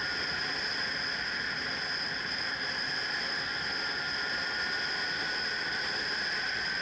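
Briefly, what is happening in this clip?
Steady wind rush on a helmet-mounted action camera on a moving motorcycle, with the motorcycle's engine and road noise underneath. A high whistle runs through it and drifts a little in pitch.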